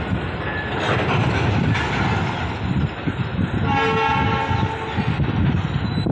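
Distant locomotive horn sounding one steady note for about a second, about three and a half seconds in, over the low rumble and irregular clatter of a train moving through the yard.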